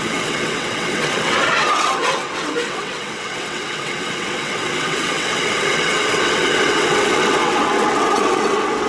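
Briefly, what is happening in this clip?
Loaded iron-ore wagons of a long freight train rolling over a level crossing.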